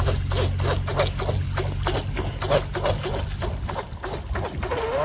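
Pro Boat Sonicwake radio-controlled electric speedboat running fast and carving across choppy water, its hull slapping the waves in a quick run of short hits.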